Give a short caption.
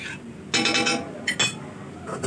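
Metal ladle stirring broth in a stainless steel pot, scraping and clinking against the pot.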